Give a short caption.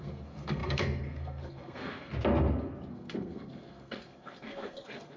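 Steel pipe wrench and adjustable wrench clanking as they are handled and laid on top of a steel oil tank.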